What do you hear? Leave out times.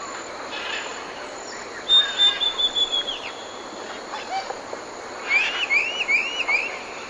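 Mixed chorus of tropical forest birds calling: assorted chirps, whistled glides and trills over a steady high background hiss.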